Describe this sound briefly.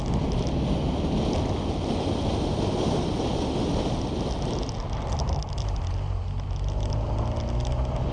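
Peugeot 106 engine under hard driving on a dirt track, revving up and dropping back several times as the car accelerates and lifts off, over a steady rush of noise from the tyres and wind.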